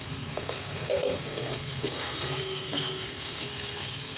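Thick yogurt-and-onion curry with eggplant sizzling in a non-stick frying pan as a spatula stirs and turns it, its water almost cooked off. A short clatter of the spatula against the pan comes about a second in.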